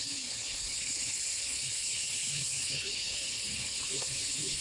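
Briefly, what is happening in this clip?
A steady, high-pitched chorus of insects buzzing, its pitch shifting a couple of times as different callers start and stop.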